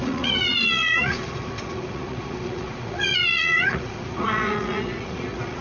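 A black-and-white domestic cat meowing three times while held on its back for treatment: two loud meows about half a second and two and a half seconds in, then a fainter, lower one just after the second.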